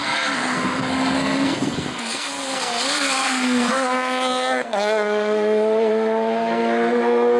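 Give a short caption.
Peugeot 208 VTi R2 rally car's four-cylinder petrol engine at full throttle, revving up and falling back again and again through gearshifts and braking as the car passes at speed, over several passes.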